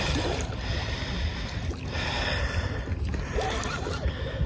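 Lake water lapping and splashing against shoreline rocks, with wind on the microphone; a hooked fish splashes in a landing net right at the start.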